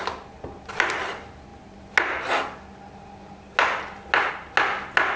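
Kitchen knife cutting through a thick king oyster mushroom stem and knocking down onto a wooden cutting board: about seven sharp chops, a second or so apart at first and quicker near the end.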